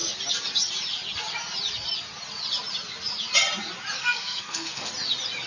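Birds chirping steadily, a dense chorus of short, high, falling chirps. A single sharp knock comes a little past halfway and is the loudest sound.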